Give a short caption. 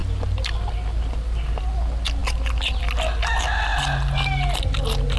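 Close-up chewing of grilled apple snail meat and raw greens, with many short wet mouth clicks and smacks.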